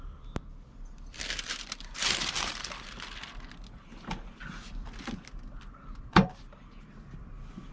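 A thin paper cover sheet crinkling as it is laid over a sweater on a heat press. About six seconds in comes one sharp clack as the Siser clamshell heat press is pulled shut, with a few lighter clicks around it.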